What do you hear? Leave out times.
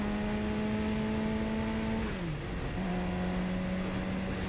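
Suzuki GSX-R750's inline-four engine pulling up through the revs.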